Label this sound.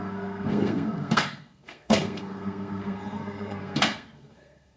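paper guillotine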